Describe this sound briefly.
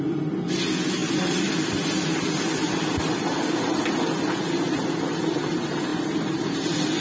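Fish pieces deep-frying in hot oil in an iron kadhai.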